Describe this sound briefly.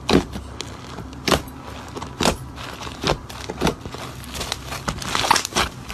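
Hands kneading and squeezing soft, airy blue slime, which crackles and pops in sharp, irregular clicks as trapped air bubbles burst.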